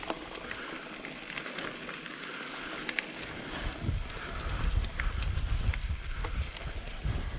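Mountain bike descending a rough trail: tyres and frame rattling with small clicks over stones. About three and a half seconds in, wind buffeting the action camera's microphone sets in and grows loud as speed builds.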